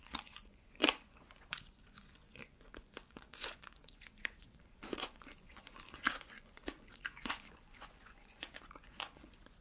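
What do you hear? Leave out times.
A person chewing crispy fried chicken close to the microphone.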